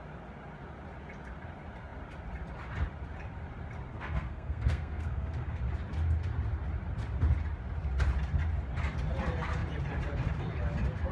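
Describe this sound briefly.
Airport people-mover tram heard from inside the car as it pulls away and picks up speed.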